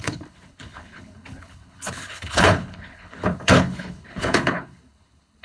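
Plastic front grille of a Ford Focus Mk2 being pulled free of the car: a handful of hard plastic clunks and knocks as it comes loose from its clips, the loudest about halfway through.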